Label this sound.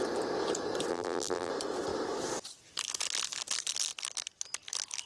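camp stove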